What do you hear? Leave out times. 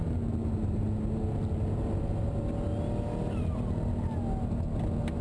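Ruf CTR "Yellow Bird" twin-turbo flat-six at full track pace, heard from inside the cabin: the engine pitch climbs again and again as it pulls up through the gears, with a few short falling whistles in between.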